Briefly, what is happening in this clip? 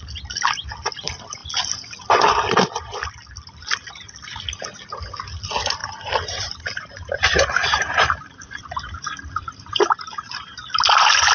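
Water splashing and dripping in irregular bursts.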